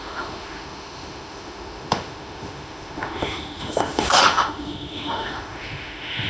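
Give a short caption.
Cricket bat striking the ball in the nets.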